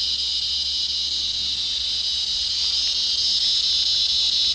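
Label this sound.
insects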